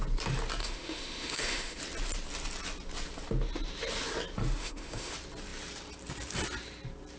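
Plastic shrink-wrap being peeled and torn off a sports-card hobby box: faint crinkling and tearing, with small clicks. A sharp snap comes a little under one and a half seconds in, the loudest sound.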